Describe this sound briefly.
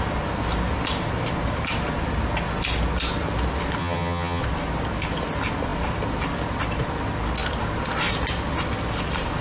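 Close-up chewing of a mouthful of stir-fried dried tofu and meat: scattered wet mouth clicks and smacks, over a steady low hum.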